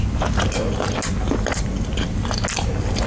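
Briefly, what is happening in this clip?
Eating sounds of a person chewing rice and chicken curry eaten by hand: many short, sharp crunches and wet mouth clicks.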